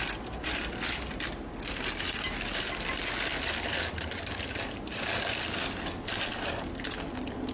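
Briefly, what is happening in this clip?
Clear plastic zip-lock bag crinkling and rustling in gloved hands as it is opened and handled, an uneven run of crackles.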